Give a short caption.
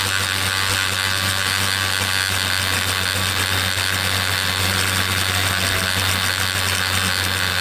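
Milk pouring into a glass.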